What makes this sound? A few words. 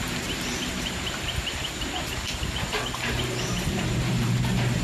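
airplane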